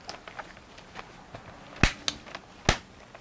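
Plastic laptop bottom cover being pressed shut, its clips snapping into place: light clicks, then two loud sharp snaps a little under a second apart past the middle.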